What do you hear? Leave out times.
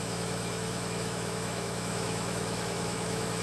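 Fish-feed pellet machine running steadily while it extrudes strands of feed, a constant even hum with no change in speed.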